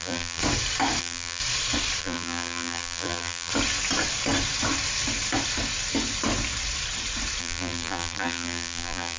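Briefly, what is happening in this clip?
Chopped garlic frying in hot oil in a metal kadhai, a steady sizzle that slowly fades.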